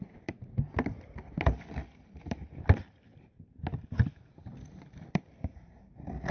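Irregular clicks and knocks of a clear plastic cricket tub being handled while someone tries to grab a cricket out of it, with a brief lull about three and a half seconds in.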